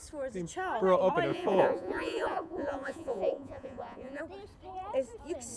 Efford Walk One: About childhood in the fort - About childhood in the fort
Plymouth, UK, 14 September